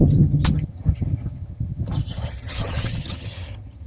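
Irregular thumps from a handheld camera being moved, then footsteps and rustling over dry gravel and wood chips. The chainsaws are not running.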